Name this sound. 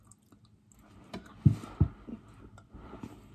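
chewing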